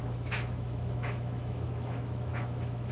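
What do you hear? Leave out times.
A steady low hum.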